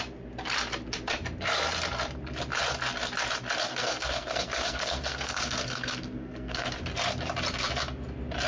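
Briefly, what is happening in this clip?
Caldwell rotary mag charger being worked by hand on a 10/22 rotary magazine: rapid, uneven plastic clicking with loose .22 LR cartridges rattling in its hopper, coming in several denser bursts. The charger keeps skipping and side-feeding rounds, shooting shells out the side rather than loading them.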